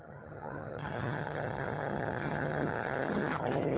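Rushing water from a water slide, building steadily, then a sudden loud surge of splashing water about three and a half seconds in as the rider plunges into the pool.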